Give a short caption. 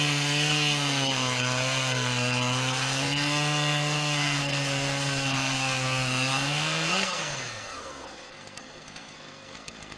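Chainsaw mounted on a chainsaw mill, idling.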